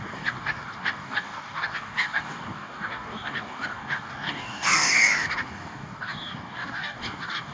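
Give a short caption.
A flock of gulls calling, many short cries in quick succession, with a few louder single calls standing out among them.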